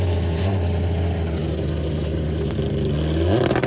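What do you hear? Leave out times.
Drag-racing motorcycle engine held at steady revs on the starting line.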